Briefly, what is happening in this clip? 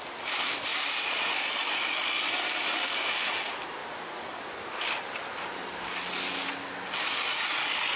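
Electric motor and geared drivetrain of a Tamiya Tundra RC crawler whirring and grinding in on-off bursts as it climbs over rocks.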